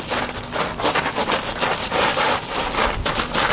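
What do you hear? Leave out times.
Rooftop gravel crunching and scraping under a dancer's feet as she steps, turns and slides.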